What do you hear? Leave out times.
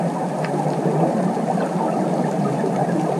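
Underwater ambient sound picked up by a camera in its housing: a steady, even noise.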